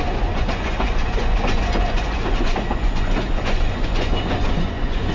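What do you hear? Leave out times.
Alishan Forest Railway narrow-gauge train running, heard from inside a passenger car: a steady rumble with wheels clacking over the rails and faint wheel squeals now and then.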